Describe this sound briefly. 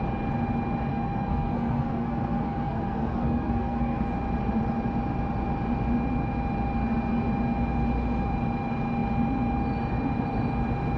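Shinkansen bullet trains pulling into a station platform: a steady rush and rumble of the train rolling in.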